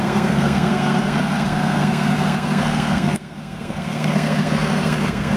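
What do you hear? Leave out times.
Six-cylinder Ford flathead truck engine of a 1952 Funk-converted Ford tractor running steadily as the tractor is driven.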